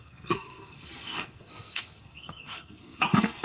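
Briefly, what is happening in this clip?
Scattered clicks, taps and rubbing of hands working a new seal onto the steel piston of a Komatsu PC200 excavator's boom cylinder.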